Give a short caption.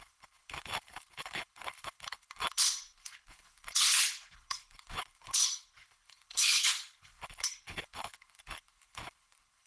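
A 1911 pistol's ambidextrous thumb safety and other controls clicking as the gun is gripped and worked: about a dozen sharp metallic clicks at irregular intervals, some in close pairs. The safety is being pushed on by the pressure of the hand in a high grip.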